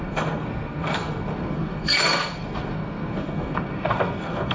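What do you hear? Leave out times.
Frozen tractor three-point-hitch top link, oiled and clamped in a bench vise, being worked by hand: its metal tube and threads click and clank irregularly as the seized joint is forced to move.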